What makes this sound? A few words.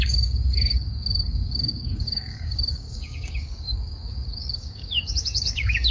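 songbirds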